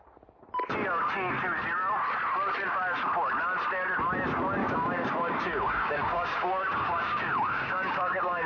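Radio chatter: a short transmission burst and a brief beep tone, then a continuous jumble of overlapping, unintelligible voices over radio.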